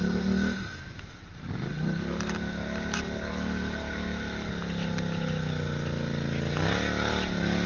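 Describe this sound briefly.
ATV engine revving hard as the quad is driven while bogged in deep mud.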